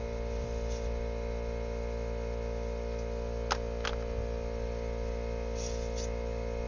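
McGraw 8-gallon 1.5 HP oil-free air compressor running with a steady electric-motor hum while a tire is being aired up, then cutting off right at the end. Two short hisses and a couple of clicks sit over the hum.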